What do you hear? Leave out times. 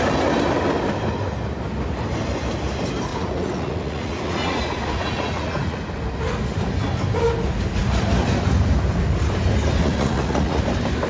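A CSX freight train's cars rolling past, their steel wheels clattering steadily over the rail joints.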